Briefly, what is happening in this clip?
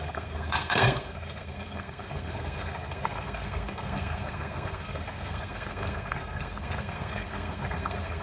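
Soup simmering in a stainless steel pot on a gas stove, a steady hiss, with a few metallic clinks and clatters of the pot's glass lid and a plate as cut vegetables are tipped in.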